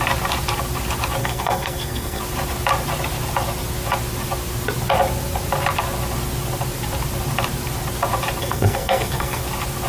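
Light, irregular clicks and ticks of needle-nose pliers handling and pulling pickup lead wires, over a faint steady hum.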